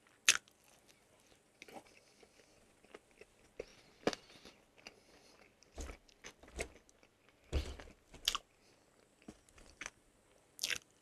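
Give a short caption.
Close-mic chewing and smacking of potato wedges and crispy-coated fried chicken: irregular wet mouth clicks with small clusters of crunching bites.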